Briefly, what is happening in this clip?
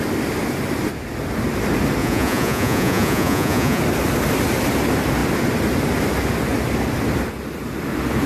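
Rough sea surf: waves breaking and washing over concrete breakwater blocks in a steady, continuous rush, with two brief dips.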